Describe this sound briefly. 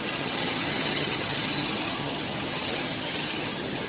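E-Chan ETC-86S double-head cutting and milling machine running: a loud, steady whirring hiss with a few faint steady tones in it.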